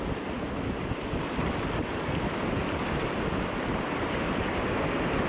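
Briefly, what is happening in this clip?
Rough sea surf washing and breaking over the rocks in a steady, loud rush, with wind buffeting the microphone.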